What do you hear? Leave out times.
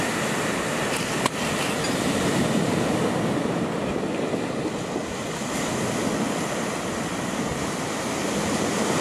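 Small waves breaking and washing over a pebble beach, a steady rushing wash with wind buffeting the microphone.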